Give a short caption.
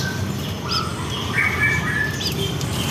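Caged white-rumped shamas (murai batu) and other songbirds chirping and whistling, many short notes overlapping, over a steady low hum.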